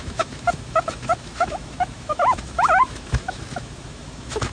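Guinea pig wheeking: a run of short squeaks about three a second, then a few longer squeals that rise and fall about two and a half seconds in. This is the excited begging call of a guinea pig hoping for a celery treat. A few faint clicks come near the end.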